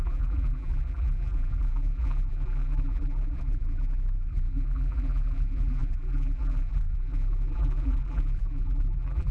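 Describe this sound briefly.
Wind rushing over the microphone of a wing-mounted camera on a hang glider in flight: a steady, loud low rumble.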